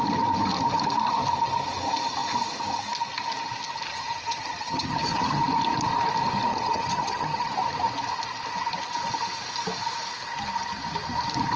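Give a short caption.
Heard underwater.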